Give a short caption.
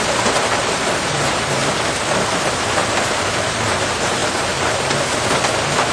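Steady rain falling, a constant even hiss with scattered sharper drop ticks on nearby surfaces.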